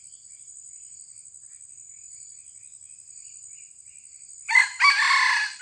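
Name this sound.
rooster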